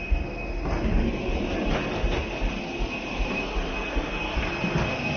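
Steady machine noise at an airliner's boarding door: a low rumble with a thin, steady high-pitched whine, and a few knocks of footsteps on the jet-bridge floor.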